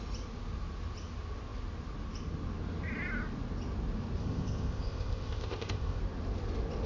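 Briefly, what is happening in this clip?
An animal calling.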